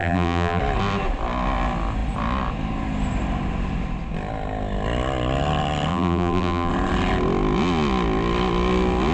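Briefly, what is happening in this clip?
Motocross bike engine running hard, its pitch rising and falling again and again as the throttle is worked.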